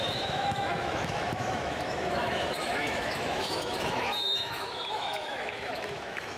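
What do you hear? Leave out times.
Live basketball game sound on a hardwood gym court: the ball dribbling, sneakers squeaking in short high chirps, and players, coaches and spectators talking and calling out throughout.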